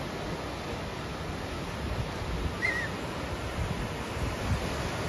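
Sea surf washing in over the shallows at the water's edge, a steady rushing hiss that swells and eases.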